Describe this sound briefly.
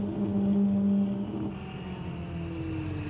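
Twin-turbo V8 supercar engines at low speed on a street. One engine revs up.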